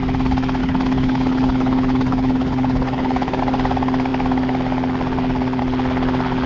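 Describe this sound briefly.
RotorWay Exec kit helicopter hovering a few feet off the ground: a steady engine and rotor drone with a fast, even beat from the rotor blades.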